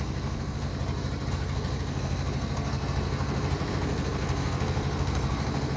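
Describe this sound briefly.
Belt-driven band saw mill running steadily, its blade cutting through a thick hardwood slab in the first part.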